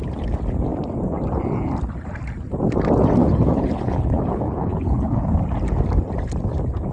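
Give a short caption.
Wind buffeting the microphone of a kayak on open water.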